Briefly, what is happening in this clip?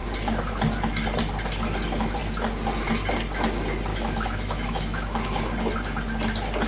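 Filter coffee maker brewing: faint, irregular ticks and drips over a low steady hum.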